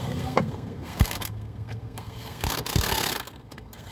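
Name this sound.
impact wrench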